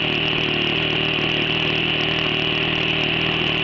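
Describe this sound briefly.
OS 70 Surpass four-stroke glow engine on a radio-controlled P-51 model plane running at a steady speed on the ground, a loud, even drone that holds one pitch throughout.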